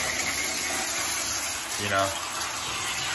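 Shower running: water spraying from the shower head in a steady hiss.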